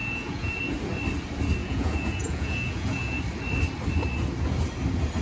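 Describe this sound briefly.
A Sydney Trains Waratah A set double-deck electric train running past close by, with a loud, steady rumble of wheels on rail.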